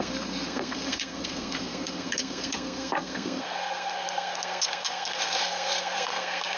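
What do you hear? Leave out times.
Wires and small plastic connectors being handled and fastened by hand: a run of light clicks, ticks and rustles of plastic and wire, scattered irregularly.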